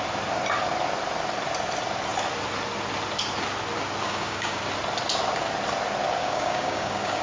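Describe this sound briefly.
Chopsticks and spoons clinking against bowls and a metal serving pan during a meal, in scattered clusters of sharp clicks.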